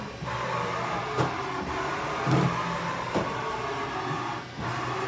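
2012 Haas VF-4SS vertical mill's table traversing under power: a steady mechanical whine from the axis drive, with a few sharp knocks along the way. The sound dips briefly about half a second in and again near the end.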